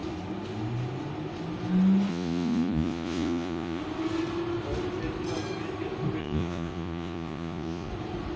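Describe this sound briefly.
BN T2000 tram.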